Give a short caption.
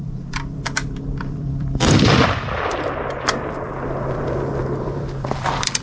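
A single AR-15 rifle shot.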